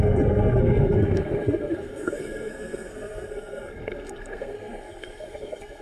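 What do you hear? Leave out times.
Scuba diver breathing through a regulator underwater.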